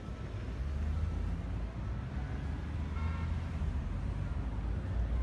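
Busy city road traffic: the steady rumble of car engines and tyres passing close by on a multi-lane street.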